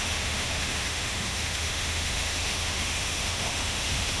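Muddy rainwater running off layered sandstone ledges in thin cascades, a steady rushing splash, with a low rumble underneath.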